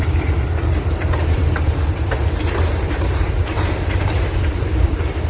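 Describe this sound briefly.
Norfolk Southern freight train cars (flatcars, tank cars, a boxcar) rolling steadily past: a continuous low rumble with the wheels clicking over rail joints.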